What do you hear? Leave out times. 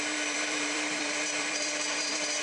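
Small CNC milling machine cutting a metal part with a small end mill, spindle running at a constant speed. A steady hum with a continuous hiss over it.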